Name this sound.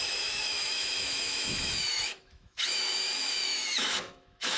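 cordless drill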